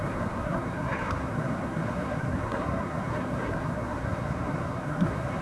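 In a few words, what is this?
water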